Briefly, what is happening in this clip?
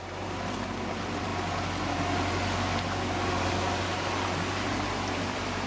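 Diesel farm tractor engines running steadily under load while big lugged tyres churn and splash through deep mud and water. The sound changes abruptly several times where one clip cuts to the next.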